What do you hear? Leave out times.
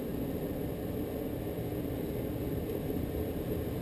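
Small aircraft's engine droning steadily, heard inside the cockpit together with airflow rumble.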